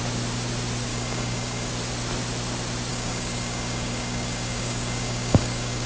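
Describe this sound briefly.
Steady hiss and a low hum from an old film soundtrack.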